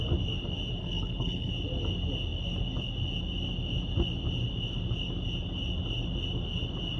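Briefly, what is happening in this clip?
Crickets chirping in a steady, high-pitched trill that runs on without a break.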